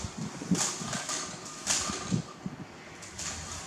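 Woven wicker basket rocking, scraping and knocking against a hard floor as a baby monkey climbs on it. The loudest knocks come about a second and two seconds in.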